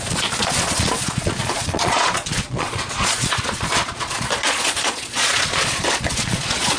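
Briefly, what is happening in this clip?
Small cardboard blind boxes being torn open by hand and the foil bags inside them crinkling and rustling, a dense, uneven run of crackles and rustles.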